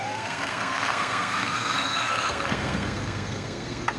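Police car siren wailing: one slow rise in pitch that fades out about halfway through.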